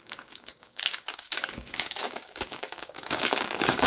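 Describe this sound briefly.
Foil Pokémon card booster pack being torn open and crinkled.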